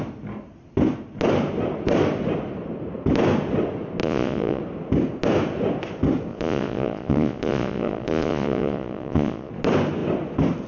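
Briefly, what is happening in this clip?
A 192-shot firework cake firing.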